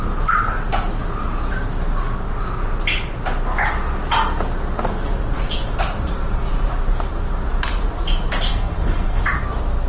Pačkėnai, Lithuania, abandoned building
Now abandoned former cultural centre
Utenos rajono savivaldybė, Utenos apskritis, Lietuva, 25 March